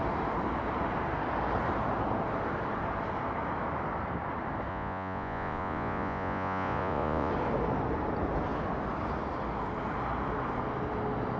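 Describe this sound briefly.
Steady motorway traffic noise: lorries and cars passing at speed, tyre noise on the road surface, with a few brief engine hums from passing lorries.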